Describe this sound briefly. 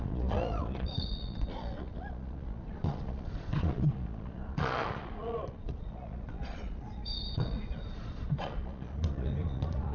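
Footballs struck hard in shooting practice.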